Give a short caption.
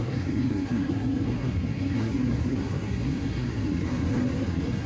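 Loaded ethanol tank-car freight train rolling steadily past, its wheels running on the rails, with a few faint clicks.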